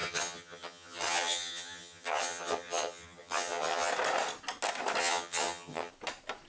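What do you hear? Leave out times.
Samoyed panting heavily in irregular bursts close to the microphone, with several sharp plastic clicks and knocks as it paws and noses at a Trixie plastic puzzle board.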